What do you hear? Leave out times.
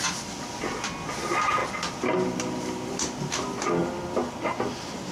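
Handling noise from an Epiphone Les Paul Special II electric guitar being picked up and settled on the lap: a series of sharp clicks and knocks. The strings ring out briefly a few times through the amplifier.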